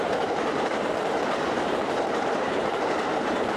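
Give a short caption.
Amtrak passenger train led by a GE Genesis diesel locomotive approaching and passing at speed.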